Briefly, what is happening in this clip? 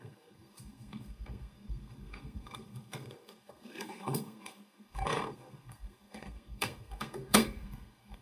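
Tiny magnetic balls clicking and rattling as a card is scraped across rows of them.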